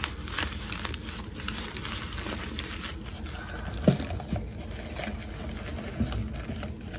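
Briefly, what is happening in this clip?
Paper coffee filter crinkling and rustling as it is folded around a stack of cotton rounds and pushed into a plastic Brita pitcher filter basket, with small scattered handling clicks.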